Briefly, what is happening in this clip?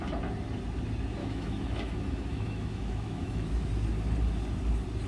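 Volvo EC210D hydraulic excavator working.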